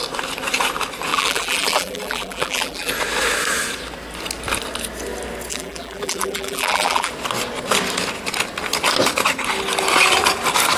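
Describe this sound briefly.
A small cardboard product box being handled and opened by hand: irregular rustling and crinkling of packaging with light clicks and taps.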